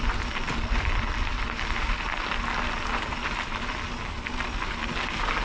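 Bicycle riding over a gravel trail: a steady rush of tyre noise with many small crunches and ticks from the gravel, over a constant low rumble of wind on the microphone.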